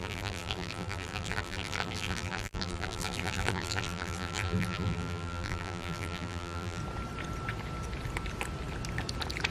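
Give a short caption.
A cat lapping water from a glass bowl.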